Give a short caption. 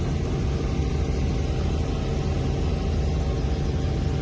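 Helicopter engine and rotor running at a steady drone in flight, heard from inside the cabin. The sound stays constant, with a low hum and a few steady higher tones over a rushing noise.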